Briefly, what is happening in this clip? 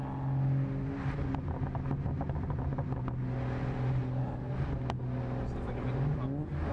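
BMW F30 335i's turbocharged inline-six (N55), running a Bootmod3 stage 2 tune, droning steadily at cruise as heard inside the cabin, with road noise beneath.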